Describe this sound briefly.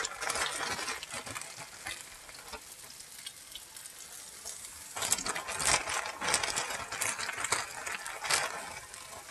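Cornmeal-coated squash slices frying in hot oil in a skillet, with a steady sizzle. Several louder bursts come as more slices are shaken in from a plastic bag, with the bag crinkling.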